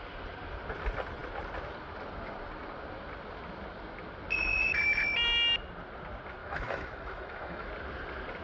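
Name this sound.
vehicle horn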